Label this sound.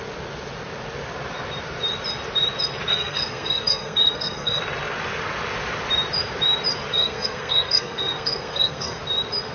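songbird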